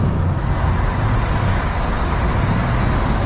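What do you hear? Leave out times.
Road traffic heard from a moving bicycle: motor vehicles passing.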